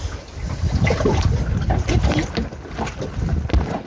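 Water slapping against the hull of a small boat with a low rumble, broken by many short, irregular knocks; a sharp knock about three and a half seconds in is the loudest sound.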